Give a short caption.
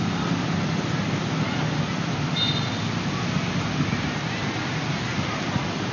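Steady outdoor background rumble and hiss.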